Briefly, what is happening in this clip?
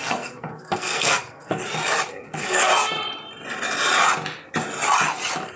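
Steel spoon scraping and stirring thick Mysore pak batter in a steel pan.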